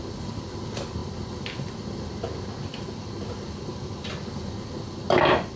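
Kitchen handling sounds: a few faint clicks, then one short, loud rasp lasting about a third of a second, a little over five seconds in.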